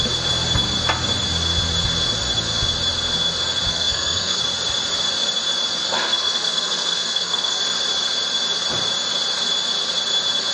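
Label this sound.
machinery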